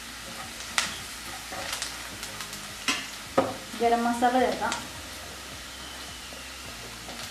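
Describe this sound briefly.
Chopped onion, garlic and ginger sizzling in oil in a nonstick pan, with a spatula stirring the masala and clicking and scraping against the pan several times.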